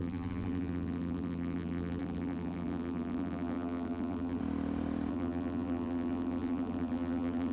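Yamaha R15 V3 sport motorcycle's single-cylinder engine running at a steady cruise, heard from the rider's seat through a clip-on mic with a furry windshield, with the engine note firming a little in the second half.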